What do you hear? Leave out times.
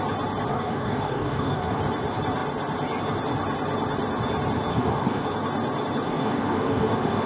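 Steady mechanical running noise from workshop machinery.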